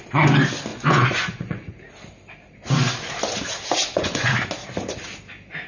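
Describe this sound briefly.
A dog growling and whining, with scattered knocks and scuffles.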